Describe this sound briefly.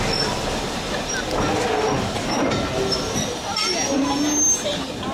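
A steam locomotive letting off a strong hiss of steam as the train moves off.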